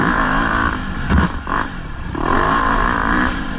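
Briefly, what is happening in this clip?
Dirt bike engine revving up and down over and over as it is ridden along a rough trail, with wind rumbling on the microphone and scattered knocks and clatter from the bike over rocky ground.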